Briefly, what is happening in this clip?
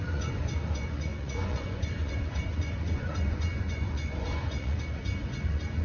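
Loaded coal hopper cars of a freight train rolling steadily past: a constant low rumble of steel wheels on rail, with scattered short squeals and clanks.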